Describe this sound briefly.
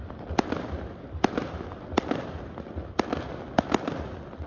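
Fireworks display going off.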